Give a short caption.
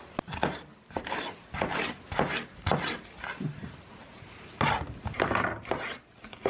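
Kitchen knife chopping peppers on a wooden cutting board.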